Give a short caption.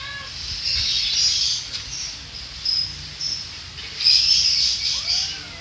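Kittens meowing.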